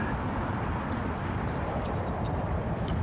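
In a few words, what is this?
scrap metal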